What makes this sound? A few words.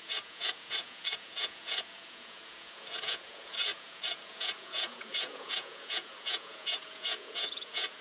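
saw file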